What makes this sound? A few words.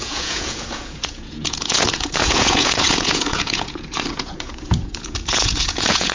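card pack wrapper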